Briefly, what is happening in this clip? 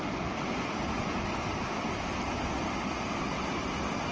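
Water of a man-made waterfall rushing down a stepped rock cascade as a steady, dense rush.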